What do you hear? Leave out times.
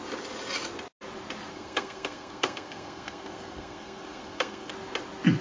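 Scattered light clinks and knocks of fingers and food against a stainless steel bowl and steel plate as potato cutlets are dipped in cornflour batter and rolled in breadcrumbs, over a faint steady hum.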